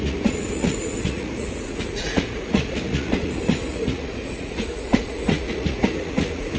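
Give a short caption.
Coaches of an express train rushing past at speed.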